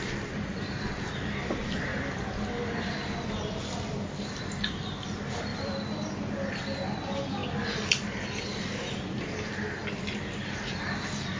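Wet chewing and lip-smacking while eating rice and curry by hand, mixed with the soft squish of fingers kneading rice on a steel plate. A sharp click stands out about seven and a half seconds in.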